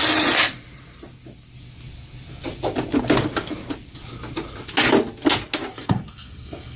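Electric screwdriver whirring for about half a second as it backs out a screw, followed by scattered clicks and knocks of plastic as the projector's rear panel is pulled loose.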